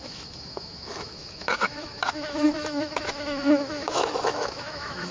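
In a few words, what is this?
spatula scraping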